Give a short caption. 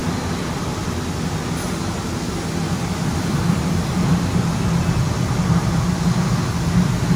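Proma EVO automatic spray machine running: a steady whir from its extraction fan and machinery.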